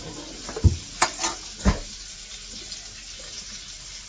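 Burger patties frying in a pan on a gas stove, a steady sizzling hiss. About a second in come a few knocks and taps as a spoon scrapes dressing out of a jar into a plastic mixing bowl.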